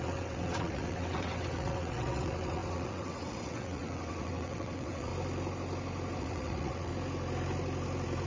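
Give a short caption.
JCB 3DX backhoe loader's diesel engine running steadily while the machine works, with a few faint knocks from the arm and bucket.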